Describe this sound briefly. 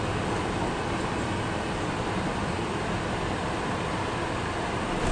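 Airbus A380 cabin noise on final approach: a steady rush of airflow and engine noise.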